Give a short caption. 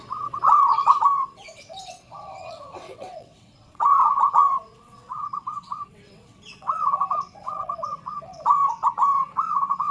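Zebra dove (perkutut) cooing.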